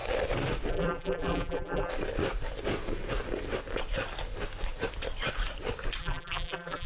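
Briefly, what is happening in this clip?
Biting and chewing of foam ice dusted with green powder: a steady run of many small, rapid crunches.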